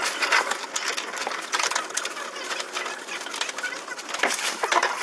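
Scattered small metal clicks and taps as a parking brake cable mounting bracket is fitted around the cable by hand, with a couple of sharper clicks near the end.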